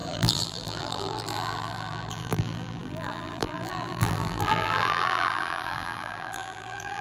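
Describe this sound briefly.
Volleyball rally on an indoor court: a series of sharp smacks as the ball is served, passed, set and hit, echoing in the hall.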